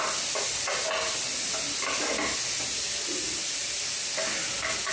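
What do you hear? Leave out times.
A 10 mm spanner clicking and scraping against the mounting bolts and plastic bracket of a tyre hugger as the bolts are tightened.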